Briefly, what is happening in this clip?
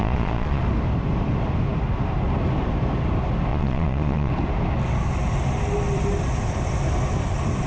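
Steady wind rumble on a handlebar-mounted GoPro's microphone and road noise from a bicycle in motion.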